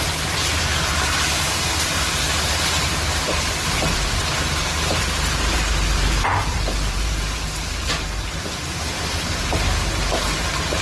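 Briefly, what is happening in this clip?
Mutton and tomato masala sizzling as it fries in a karahi wok, stirred with a wooden spatula that knocks against the pan now and then.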